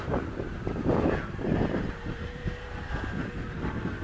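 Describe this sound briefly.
Distant electric RC model airplane's motor and propeller whining high overhead, a faint steady tone that drifts slightly in pitch, with gusts of wind buffeting the microphone.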